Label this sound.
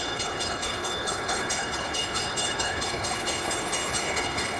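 crossing bell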